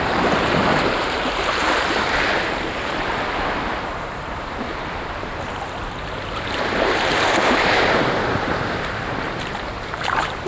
Soundscapes > Nature
Calm Sea Waves3 - Japan - Binaural
Recorded waves on a beach in a small quiet town in Japan. Recorded with: Zoom H5 Soundman OKM2 Classic